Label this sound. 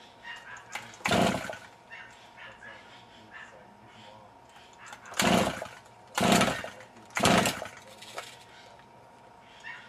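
pull starter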